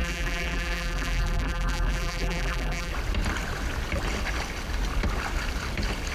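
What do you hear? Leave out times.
Kayak paddle strokes: the blades dip and splash into choppy lake water on alternating sides, with water sloshing at the bow, as a run of irregular splashes over a steady low rumble.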